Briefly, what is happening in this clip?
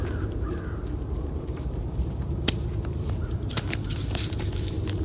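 Horse walking on a leaf-strewn dirt trail, with scattered irregular crunching steps over a steady low rumble.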